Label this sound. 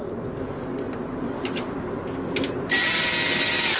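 cordless drill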